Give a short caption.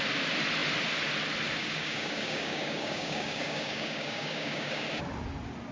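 Waves washing onto the beach, a steady hiss of surf.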